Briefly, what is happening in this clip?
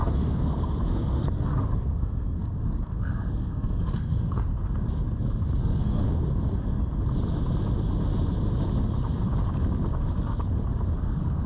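Mountain bike descending a dirt singletrack at speed: heavy wind noise on the action camera's microphone mixed with tyre rumble and the rattle of the bike over rough ground, with a few sharper knocks from bumps.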